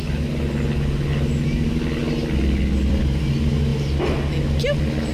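A steady low hum over a deep rumble, cutting off abruptly near the end.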